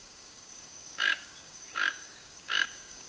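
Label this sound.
toucan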